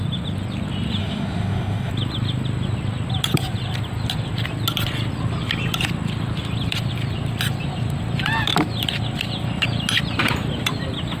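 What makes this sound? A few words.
spoon and bowl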